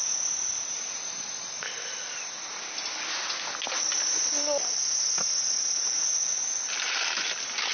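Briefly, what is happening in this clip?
A chorus of insects shrilling in a continuous high-pitched drone that swells and dips slightly.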